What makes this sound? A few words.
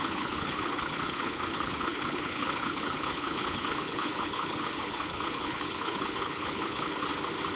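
bus engine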